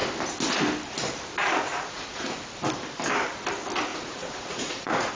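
Two Cairn terriers at play, making a string of short, irregular scuffling sounds, the sharpest about five seconds in.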